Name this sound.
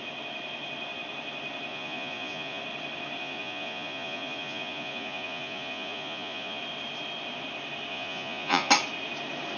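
machine hum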